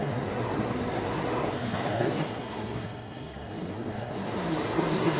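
Ocean surf washing onto a shore, a steady rush that ebbs about halfway through and swells again.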